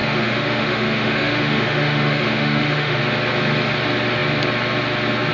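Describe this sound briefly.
A steady electrical hum with a hiss over it, unchanging throughout.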